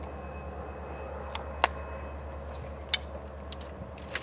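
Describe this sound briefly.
A low, steady rumble that slowly fades.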